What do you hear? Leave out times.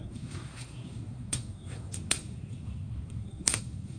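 Dry twigs and sticks snapping and cracking as firewood is gathered and broken.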